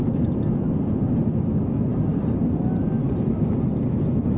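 Airbus A320-200 cabin noise during the climb after takeoff: a steady, dense low rumble of the engines and rushing air, heard from a passenger seat by the window.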